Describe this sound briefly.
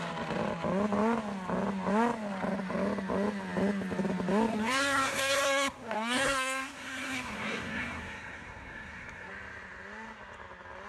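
Ski-Doo 600 RS race sled's two-stroke engine revving up and down as the sled is ridden, the pitch wavering with the throttle.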